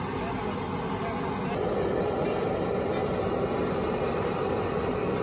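Kachoris deep-frying in a wok of hot oil: a steady sizzle that grows a little louder about one and a half seconds in.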